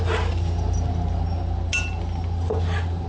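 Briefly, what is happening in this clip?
Halved cherry tomatoes dropped into a glass measuring cup.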